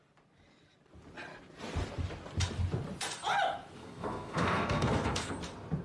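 A comforter-wrapped bundle tumbling down a flight of stairs: a quick run of heavy thumps and bangs starting about two seconds in, with the densest run near the end.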